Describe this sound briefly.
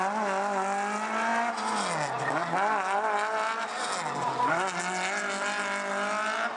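Alpine A110 rally car's four-cylinder engine revved hard and lifted off again and again through a tight slalom.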